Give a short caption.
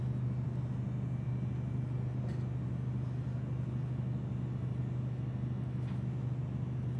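Electric hair clipper running with a steady low buzz while cutting hair, with a few faint ticks.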